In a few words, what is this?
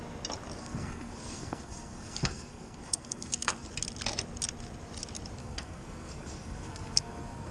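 carabiners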